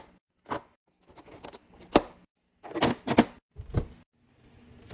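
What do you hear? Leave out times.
Plastic shrink-wrap on a pack of juice boxes being slit with a knife and torn away.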